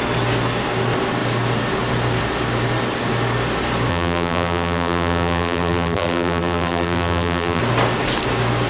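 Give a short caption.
Steady low hum of kitchen machinery, such as ventilation or refrigeration, with three sharp knocks of a chef's knife against a plastic cutting board as raw pork tenderloin is trimmed.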